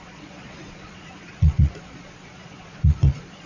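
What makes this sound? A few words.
computer mouse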